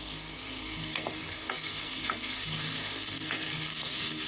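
Chopped garlic and ginger paste sizzling in hot oil in a pan, stirred with a wooden spatula that knocks against the pan about five times. The sizzle cuts off suddenly near the end.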